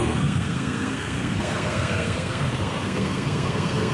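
Steady road traffic: motorcycle and car engines running with a low, even rumble.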